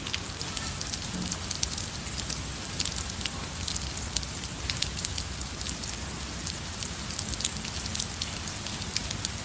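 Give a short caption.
Steady rain falling on wet stone paving and lawn: an even hiss scattered with many small, sharp drop ticks.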